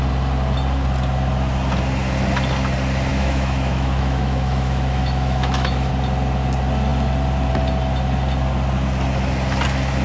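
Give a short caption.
A 6,000-lb-class diesel mini excavator's engine running at a steady, constant speed while the machine digs. A few short sharp knocks come through now and then.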